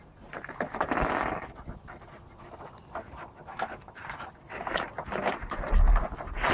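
A boxer dog panting, with a single low bump about five and a half seconds in.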